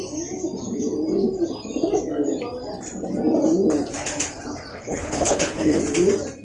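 Domestic fancy pigeons cooing: several low, warbling coos follow one another and overlap throughout, with a few faint clicks about two thirds of the way through.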